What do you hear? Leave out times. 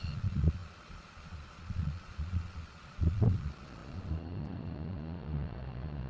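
F-15 fighter jet engines, first a steady high whine with a few loud low thumps.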